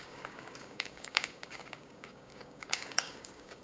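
Drink-powder packet crinkling and crackling in the hands as it is worked open, in scattered sharp crackles that bunch together around the start, about a second in and about three seconds in.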